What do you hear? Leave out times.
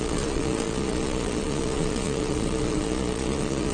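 Steady background hum and hiss with one constant mid-pitched tone: room tone from running equipment.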